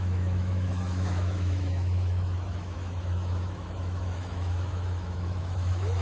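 Outboard motor of a small open motorboat running steadily under way, a constant low drone, with the rush of water along the hull and wake and wind noise.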